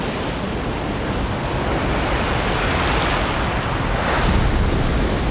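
Ocean surf: waves breaking on a beach in a steady rush of water that swells to its loudest crash about four seconds in.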